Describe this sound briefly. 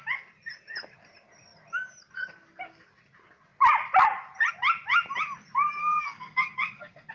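Hunting dogs yelping in quick, high-pitched runs.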